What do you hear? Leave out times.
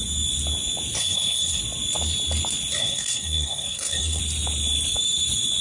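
Pot of water with tofu boiling over a wood fire, with scattered clicks and crackles.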